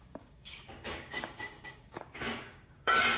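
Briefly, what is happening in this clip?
Brown paper shopping bag crinkling and rustling in irregular bursts as a hand presses it and a kitten moves about inside it.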